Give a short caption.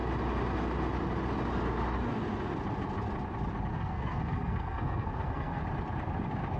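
1973 Mack RL600L dump truck's diesel engine running while the dump bed is raised on its hydraulic hoist.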